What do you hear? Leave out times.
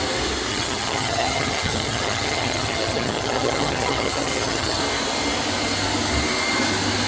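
Lefant Mini 6D robot vacuum running across a tiled floor: a steady whir of its suction fan and spinning side brush, with a faint steady whine.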